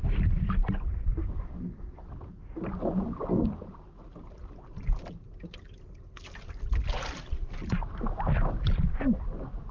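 Water sloshing and slapping against the hull of a small outrigger boat, with wind rumbling on the microphone and scattered small knocks. A broader splash-like surge comes about two-thirds of the way in.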